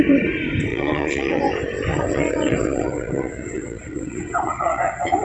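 Indistinct voices of people talking some distance away, over a steady low background noise.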